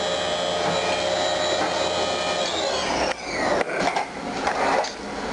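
Haas CNC mill spindle running with a steady whine while coolant sprays, then winding down about two and a half seconds in, its pitch falling. Irregular knocks and clatter follow.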